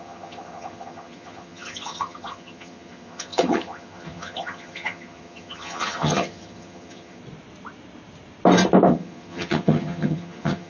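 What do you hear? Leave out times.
Hand sloshing and scrubbing in a bucket of water, with irregular splashes and drips.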